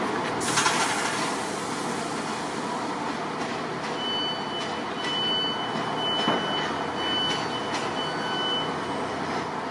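ScotRail Class 158 diesel multiple unit running slowly over points and round a curve, with a short clatter about half a second in. From about three and a half seconds in, an on-off high-pitched squeal in uneven pieces, typical of wheel flanges on the tight curve.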